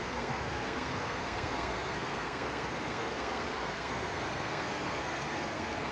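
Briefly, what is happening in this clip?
Heavy rain pouring down and muddy floodwater rushing along a street: a steady, loud hiss of water.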